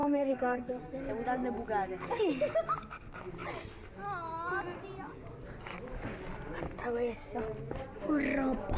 Cantina Aurora - Convivio 3 #foodgallery
#foodgallery
Apri bene la bocca - Convivio 3